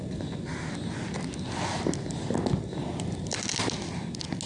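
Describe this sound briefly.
Brown parcel wrapping being torn and crumpled open by hand.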